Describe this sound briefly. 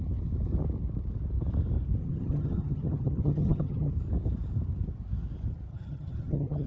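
Wind buffeting the microphone of a camera carried on a moving bicycle: a heavy low rumble that swells and drops in gusts.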